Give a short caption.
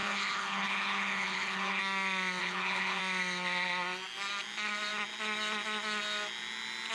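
Dremel rotary tool running and cutting into a rubber earmuff ring: a steady whine that dips and rises in pitch as the bit bites into the rubber and eases off.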